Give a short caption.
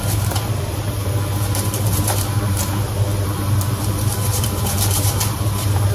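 A steady low hum with scattered light clicks and taps from hands working food in a ceramic mixing bowl.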